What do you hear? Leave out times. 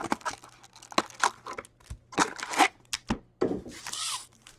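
Foil packs of 2017-18 Upper Deck Series One hockey cards being ripped open one after another.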